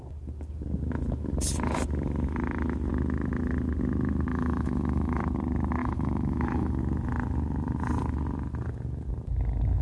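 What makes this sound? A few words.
cat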